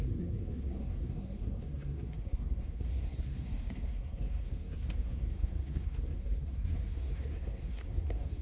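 Outdoor birdsong ambience: a few short, high chirps and soft, low cooing calls that repeat, over a low wind rumble and a steady high-pitched whine.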